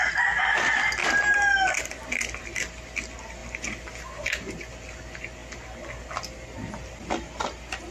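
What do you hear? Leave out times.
A kitten crunching ridged potato chips: a run of short, sharp crunches.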